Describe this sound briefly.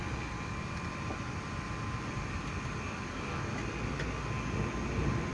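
Steady road and engine noise of a moving car, heard from inside the cabin.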